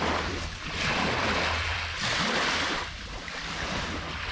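Small waves washing onto a sandy shore, a rushing hiss that swells and fades a few times.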